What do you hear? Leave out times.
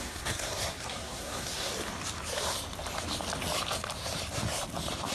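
Livestock guardian dog puppies scuffling about, faint scattered clicks and rustles.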